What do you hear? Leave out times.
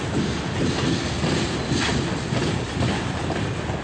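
Freight train of hopper cars rolling past, its wheels clacking steadily over the rail joints with frequent short metallic clanks throughout.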